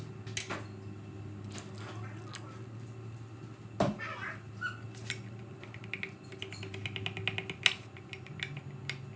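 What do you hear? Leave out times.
Metal spoon stirring and clinking against a small ceramic bowl, mashing beef-stew seasoning cubes into a little hot water to dissolve them.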